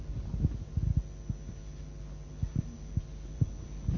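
Low-level room sound through a lectern microphone: a steady electrical hum with a thin high whine, broken by irregular soft low thumps, several each second.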